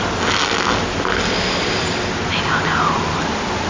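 A person's soft breathy exhale, a hiss about half a second in, followed by a couple of fainter mouth and breath sounds over quiet room tone.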